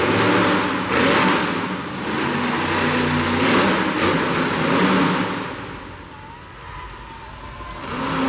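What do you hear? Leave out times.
Monster truck engine revving hard in repeated rising and falling surges.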